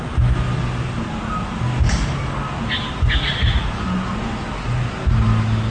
In the temple plaza, Birdsong, Traffic Sound, Small tribes
Zoom H2n MS+ XY
8 October 2014, 14:43